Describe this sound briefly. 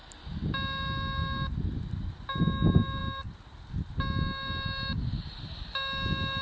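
Homemade 27 MHz AM fox-hunt beacon received on a handheld scanner and heard through its speaker.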